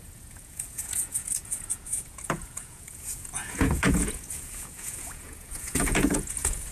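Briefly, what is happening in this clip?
Irregular splashing and sloshing of water against the side of a small boat as a hooked tope shark thrashes at the surface.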